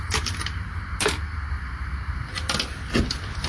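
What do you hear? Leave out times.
Sharp clicks of IC chips being pried off a circuit board and dropping into a plastic tub.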